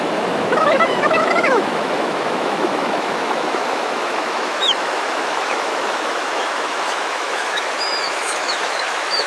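Steady rush of water from a stream running through the valley. Over it come a short wavering call about half a second in and a few brief high chirps around the middle and near the end.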